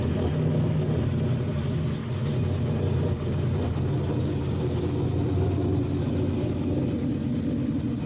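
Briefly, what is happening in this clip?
A classic drag car's engine idling steadily through its exhaust, loud and deep.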